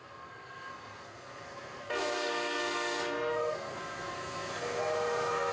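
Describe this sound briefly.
Diesel freight locomotive approaching with its engine rumble growing louder, sounding a multi-note air horn.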